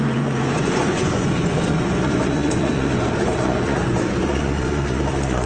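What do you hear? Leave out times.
City bus engine and drivetrain running, heard from inside the passenger cabin while the bus drives.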